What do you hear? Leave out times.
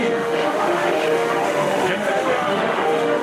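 Crowd chatter: many voices talking at once, none standing out, with a few short steady tones sounding over the hubbub.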